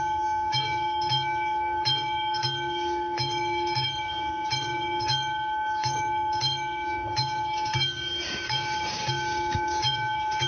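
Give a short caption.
Level-crossing warning bell of an AŽD 71 signal, a classic mechanical bell, ringing with fast, even strikes and a steady ringing tone between them, starting suddenly as the crossing is activated for an approaching train.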